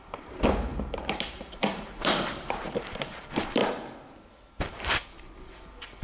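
Plastic Makita tool carrying case being closed: a series of sharp plastic knocks and clicks as the lid comes down and is pressed and latched shut, the loudest about two seconds in.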